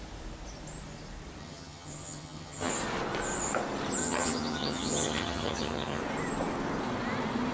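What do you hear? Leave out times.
Small birds chirping and tweeting in short repeated calls over quiet outdoor ambience.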